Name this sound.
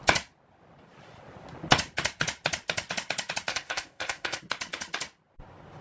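nail gun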